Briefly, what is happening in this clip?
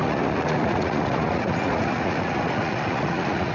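Sonalika tractor's diesel engine running under load, driving a straw reaper that cuts wheat stubble into chopped straw and blows it up a pipe into a trailer: a steady, loud mechanical din.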